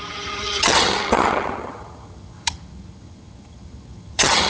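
Northeast MP2A1 Uzi gas blowback airsoft SMG firing two single shots about three and a half seconds apart, each a sharp crack with an echoing tail. A softer knock follows the first shot a fraction of a second later.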